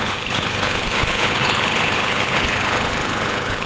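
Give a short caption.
Corded electric demolition hammer chiselling into a concrete floor slab, a rapid, steady hammering that runs on without a pause.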